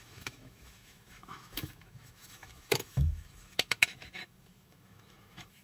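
A plastic A-pillar trim and tweeter pod handled while the tweeter wires are fed through it: scattered clicks and knocks, with a dull thump about three seconds in.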